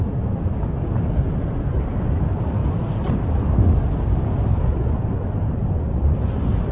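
Steady deep rumble of an erupting volcanic crater, with lava spattering and fountaining in the vent.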